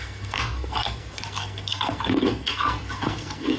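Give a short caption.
A solid block of hard ice bitten and chewed.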